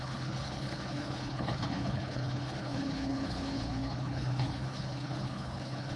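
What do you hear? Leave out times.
Komatsu PC75UU-3 mini excavator's diesel engine running steadily under hydraulic load as the boom and arm are worked and the upper structure swings, with a few sharp knocks.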